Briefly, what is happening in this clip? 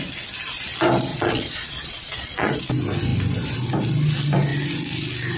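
Softened sliced onions, garlic and dried red chillies frying gently in oil in a nonstick pan, with a faint sizzle.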